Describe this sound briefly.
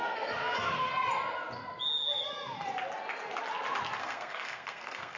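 Basketball game in a reverberant sports hall: the ball bouncing on the hardwood floor amid players' and spectators' calls and shouts.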